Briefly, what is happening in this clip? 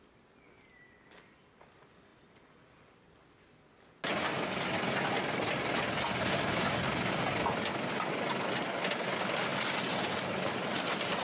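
Steady high insect buzzing with a short bird chirp.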